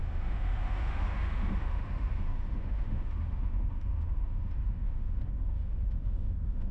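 Steady low rumble of a car driving slowly on a snow-packed road, heard from inside the cabin, its tyres fitted with snow chains.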